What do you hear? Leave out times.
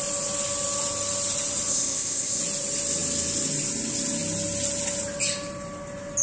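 Hitachi CT-P250F jet water pump, over 25 years old, running with a steady, smooth hum and whine.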